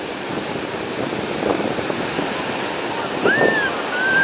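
Rough surf breaking on a sandy beach, with wind buffeting the microphone. In the last second or so a child's high voice calls out in one long held cry.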